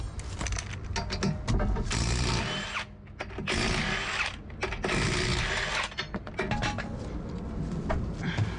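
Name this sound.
impact wrench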